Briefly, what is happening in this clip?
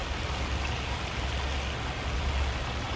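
Chunks of pork frying in oil in a skillet, a steady sizzle with a low rumble underneath.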